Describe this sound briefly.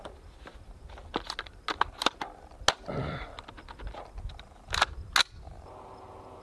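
Clicks and clacks of a Sig MCX Spear LT 5.56 rifle being handled to clear a double feed.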